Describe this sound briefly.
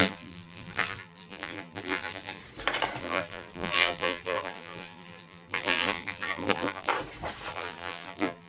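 Small cardboard shipping box being opened by hand: its flaps pulled open and the packaging handled in a run of irregular crackles and scrapes.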